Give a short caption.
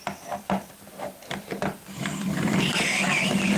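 Plastic toy campervan being handled and pushed across a wooden tabletop.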